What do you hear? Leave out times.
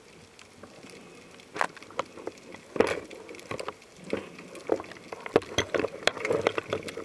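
Water sounds picked up by a camera held underwater in shallow sea: constant clicking and crackling.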